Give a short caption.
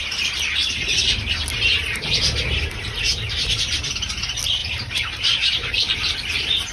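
Budgerigars chirping over and over in short, high calls, scattered through the whole stretch.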